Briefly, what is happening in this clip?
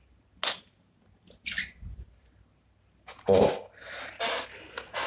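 Handling noises of a smartphone and a piece of plastic.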